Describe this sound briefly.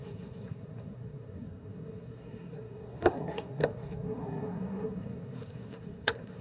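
Eating utensil knocking and scraping against a food bowl.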